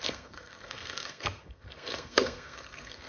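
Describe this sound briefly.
Hands working soft modeling clay, sequins and glitter into glossy slime in a glass dish: irregular sticky crackling, tearing and squishing sounds with scattered sharp clicks and a few soft thuds.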